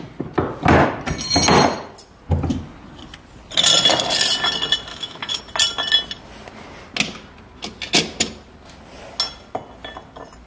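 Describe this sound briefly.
Hand-operated Schlebach FHS roofing-clip machine being worked: irregular metallic clanks and clinks as the lever is swung and steel strip is bent and cut into standing-seam clips.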